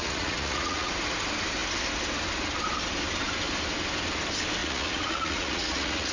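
Diesel engine of an Electroputere LDE 2100 (CFR class 60) diesel-electric locomotive running steadily at an even level.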